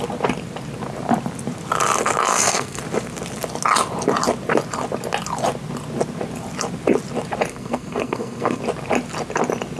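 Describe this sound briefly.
Bites into deep-fried curry bread, its crisp breadcrumb crust crunching.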